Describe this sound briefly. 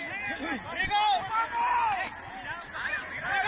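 Several people's voices shouting and calling out in short, rising-and-falling calls, over a background of crowd chatter.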